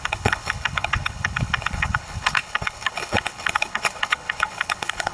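Fingertip tapping and rubbing on a stethoscope chestpiece fitted with a home-made diaphragm cut from an aluminium drink can: a quick, irregular run of sharp clicks, the loudest pair about two seconds in. It shows the repaired diaphragm picking up sound again.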